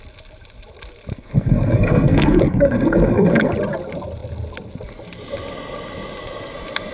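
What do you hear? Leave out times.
Scuba breathing heard underwater.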